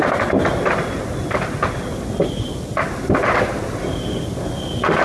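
A run of irregular knocks and clattering handling noises, several sharp ones in quick succession, with a faint high steady tone in the pauses between them.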